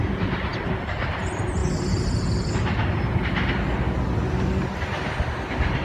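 CSX freight train running past the crossing, a steady low noise of rail traffic, with a brief high squeal about a second in.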